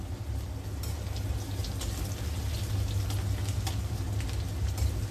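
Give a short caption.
Crushed garlic, dried red chillies and whole spices sizzling in hot mustard oil in a kadhai.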